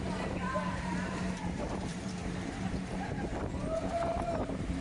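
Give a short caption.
Taiga Jet fairground ride running, its drive machinery giving a steady low hum under the rush of the swinging gondolas, with voices from riders and onlookers over it.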